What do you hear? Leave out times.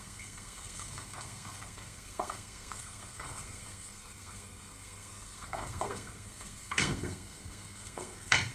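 Tomato sauce frying in a pan with a faint steady sizzle, broken by sharp clicks and knocks of cooking utensils against a metal pot and its lid.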